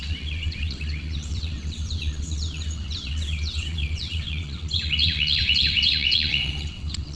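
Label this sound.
bird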